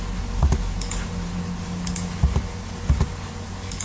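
Several scattered clicks from a computer mouse and keyboard, some sharp and paired, some duller knocks, over a low steady hum.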